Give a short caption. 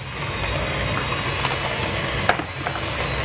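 Electric hand mixer running steadily, beating batter in a glass bowl, with a couple of short knocks.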